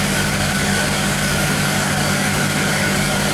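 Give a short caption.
Handheld hair dryer running steadily, a rush of blown air over a low motor hum, while it dries long hair.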